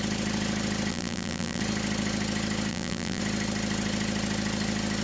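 Car engine idling with a loud exhaust leak: exhaust gas puffing out through rust holes at the junction of the exhaust pipe and the muffler, a steady rapid pulsing.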